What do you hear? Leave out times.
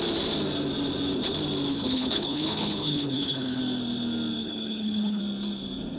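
Holden Commodore touring car's V8 engine at racing speed, heard from inside the cockpit. It revs hard and climbs in pitch down a straight and holds high revs.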